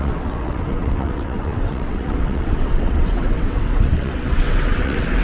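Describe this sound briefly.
City street traffic: a steady rumble of passing vehicles.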